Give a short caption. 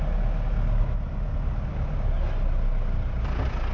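Engine of an eight-seater safari vehicle running as it drives off, a deep steady rumble.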